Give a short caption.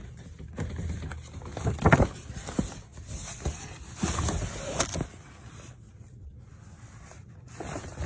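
Stiff paper shopping bags and packaging rustling and scraping as they are handled, in irregular bursts with occasional knocks.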